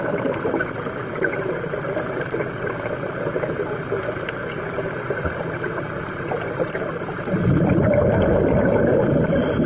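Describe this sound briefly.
Scuba diver's regulator breathing heard underwater through the camera housing.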